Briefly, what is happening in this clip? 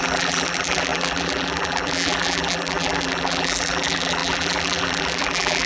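EP09 electric locomotive standing at a platform with its equipment running: a steady, loud rushing noise with a few faint, brief high squeals.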